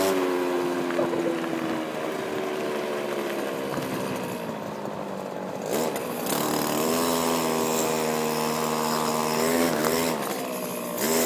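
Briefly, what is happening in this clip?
Go-Ped gas scooter's small two-stroke engine running under way, its revs climbing and falling back several times as the throttle is opened and eased off.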